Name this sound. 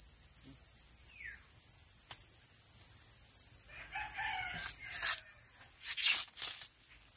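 rooster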